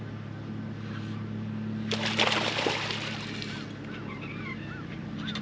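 A hooked smallmouth bass thrashing and splashing at the water's surface for a second or one and a half, about two seconds in, over a steady low hum. A run of short, evenly spaced chirps follows.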